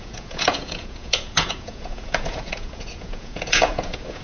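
Fingers working the shell clips of a 1950s Marx F3 toy locomotive: a scatter of small clicks and taps as the shell is pried loose, with one sharper snap a little before the end.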